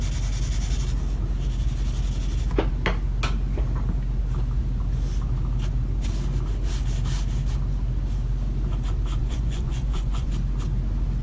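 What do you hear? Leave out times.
Pencil scratching faintly on drawing paper in runs of quick back-and-forth shading strokes.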